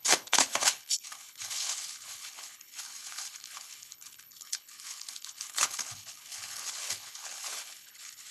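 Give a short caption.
Plastic bubble wrap crinkling and crackling as it is handled and pulled off a small diecast model car.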